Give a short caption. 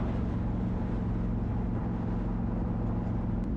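Engine of a custom GT350 Mustang convertible with Holley Sniper EFI, running as the car is driven along the road.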